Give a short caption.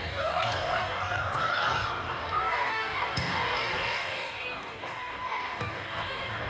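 Volleyball rally in a gym hall: players calling and shouting, with sharp smacks of the ball being struck and hitting the floor, echoing.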